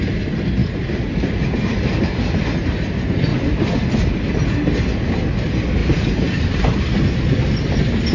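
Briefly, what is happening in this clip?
Freight cars and a caboose of a steam-hauled freight train rolling past slowly, with a steady rumble of steel wheels on the rails.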